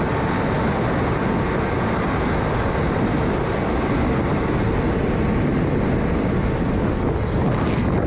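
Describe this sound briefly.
Supercharged Kawasaki Ninja H2 inline-four running at full speed, above 300 km/h, heard from the rider's seat: a steady engine note under loud wind rush.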